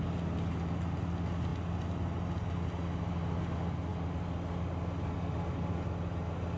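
New Holland combine harvester running steadily as it cuts and threshes standing maize: a constant engine drone with a low, even hum.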